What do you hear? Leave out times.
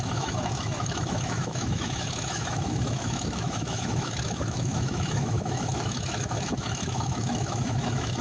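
Class 37 diesel locomotive working hard under load, its engine thrash heard steadily from the train behind it as it runs along the line.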